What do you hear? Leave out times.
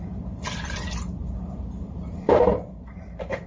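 Apple juice pouring from a plastic bottle into a glass measuring cup.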